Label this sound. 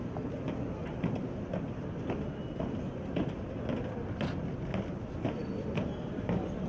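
footsteps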